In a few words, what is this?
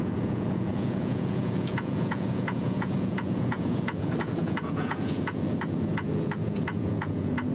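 turn indicator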